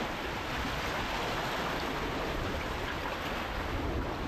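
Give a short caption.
Wind buffeting the microphone with a steady low rumble, over sea waves washing against the rocks.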